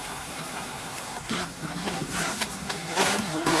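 Brother MFC-J491DW inkjet printer working through an automatic two-sided copy, printing the second side of the page. A faint high whine gives way to short mechanical strokes, and the mechanism runs louder in the last second.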